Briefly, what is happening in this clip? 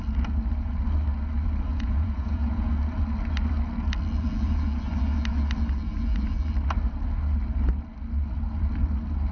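Wind rushing over a GoPro mounted on a road bike moving at about 35–40 km/h, heard as a steady heavy low rumble, with road and tyre noise and scattered small clicks and rattles.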